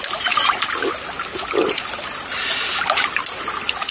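Shallow stream trickling steadily, with small sharp clicks of metal spoons against a bowl and an eggshell as two people eat.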